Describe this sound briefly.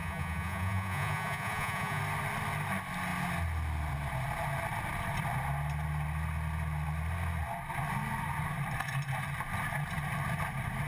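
Dirt-track Pro Stock race car's engine running at racing speed, heard from a hood-mounted camera with a lot of wind noise.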